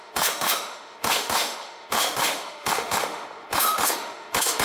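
A Glock pistol fitted in a stabilizing brace firing double taps: six pairs of shots, each pair about a quarter second apart and a pair every second or less, with a brief ringing tone after some shots.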